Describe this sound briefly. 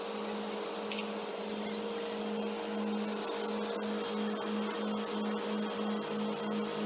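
Diesel engines of heavy piling and excavating machinery running steadily.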